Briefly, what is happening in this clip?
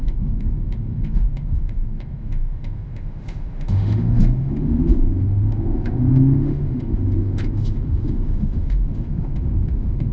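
Cabin sound of a 2021 BMW 228i Gran Coupe.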